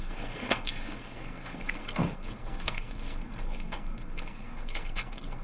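Close-miked eating sounds of braised soy-sauce chicken being bitten and chewed, with scattered short clicks and mouth sounds.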